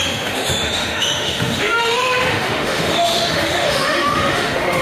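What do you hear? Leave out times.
A basketball bouncing on a hardwood gym floor during game play: a run of sharp strikes, with players' and spectators' voices and shouts throughout.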